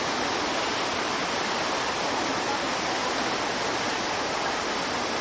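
Fast mountain river rushing over rapids: a steady, loud hiss of white water with no breaks.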